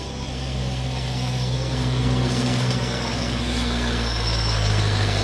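Farm tractor's diesel engine running as it comes along the road, a steady low drone that grows gradually louder.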